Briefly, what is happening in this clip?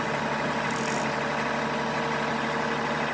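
Komatsu D155A bulldozer's diesel engine running steadily, its note changing in steps several times.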